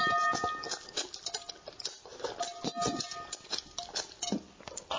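Close-miked eating of braised crucian carp: a run of sharp wet mouth clicks and smacks while chewing the saucy fish, with light taps of wooden chopsticks.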